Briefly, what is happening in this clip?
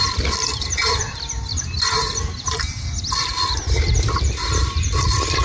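Cow being milked by hand: jets of milk squirting into a milk pail in a steady rhythm of short bursts, each with a faint ringing.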